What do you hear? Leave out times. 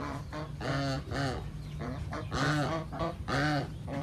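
Domestic geese honking over and over, a series of arched, separate calls.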